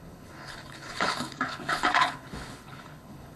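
Wooden strips and pieces being handled on a tabletop: a few short clattering knocks and rattles in the middle, two of them sharper.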